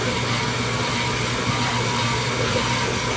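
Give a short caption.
KitchenAid stand mixer running steadily with a constant hum, beating psyllium bread dough.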